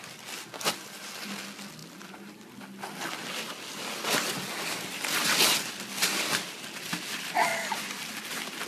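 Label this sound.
wrapping paper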